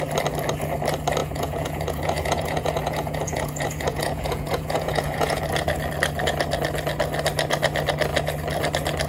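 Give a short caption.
Two-cylinder low-temperature-difference Stirling engine running on a hot drink, its pistons and crank ticking in a rapid, steady clatter.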